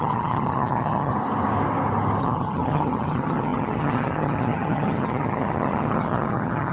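Radio-controlled Pro Boat Sonicwake deep-V boat's brushless motor running steadily out on the water, heard from a distance.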